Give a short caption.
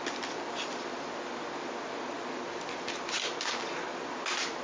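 Plastic CD cases and packaging being handled.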